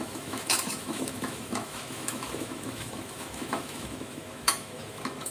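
Hands tossing chopped raw mango pieces in a stainless steel bowl to coat them with salt and turmeric: the firm pieces shuffle and knock against one another and the steel, with a few sharp clinks.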